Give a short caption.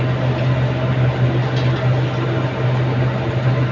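Chicken pieces deep-frying in a wok of hot oil, a steady dense sizzle, over a constant low hum from the kitchen's range.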